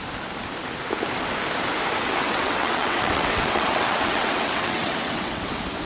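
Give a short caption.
Large hurricane swell breaking against a concrete seawall and its rocky shore. The surf comes in surges.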